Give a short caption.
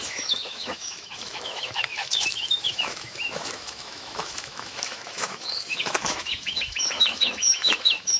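Small birds chirping in quick runs of short, high notes.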